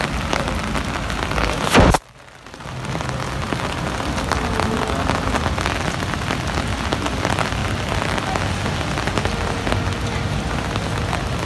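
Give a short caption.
Steady rain falling on wet city pavement, an even hiss of drops.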